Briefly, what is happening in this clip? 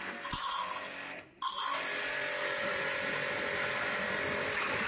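Shakti Technology S5 1900-watt high-pressure car washer running, its motor humming steadily under the hiss of the water jet spraying the car.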